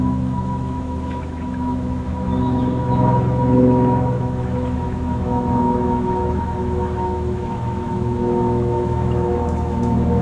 Okishimacho, Omihachiman, Shiga Prefecture, Japan - Airplane and Boat at Lake Biwa near Okishima
Small airplane and fishing boat recorded from the shore of Lake Biwa along Shiga Roiute 25 in Okishima-cho, Omihachiman CIty, Shiga Prefecture, Japan. Recorded with an Audio-Technica BP4025 stereo microphone and a Tascam DR-70D recorder.